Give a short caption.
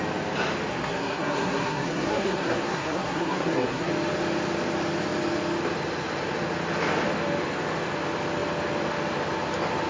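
Kiesel KMC 600 demolition excavator's six-cylinder Isuzu diesel running steadily under work, with scattered knocks and clatter of concrete and brick debris as the boom tears at the building.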